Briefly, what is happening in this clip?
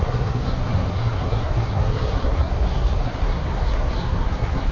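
Steady wind rumble on a small hat-mounted camera microphone.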